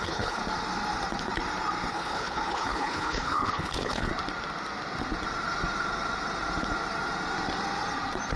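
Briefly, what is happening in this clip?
Rental go-kart heard from onboard at racing speed, its motor note rising and falling as it brakes and accelerates through the corners. Frequent short clicks and rattles run through it.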